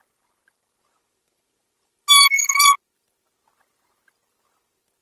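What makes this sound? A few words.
squeak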